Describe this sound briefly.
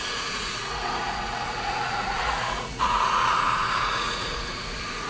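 Black marker rubbing across a sticky note close to the microphone.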